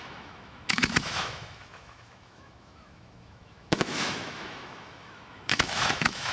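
Aerial fireworks bursting overhead: a quick cluster of sharp bangs about half a second in, a single bang about three and a half seconds in, and several more near the end. Each trails off over about half a second.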